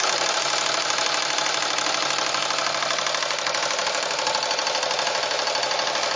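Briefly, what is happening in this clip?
Melco EMT10T ten-needle commercial embroidery machine: four short beeps.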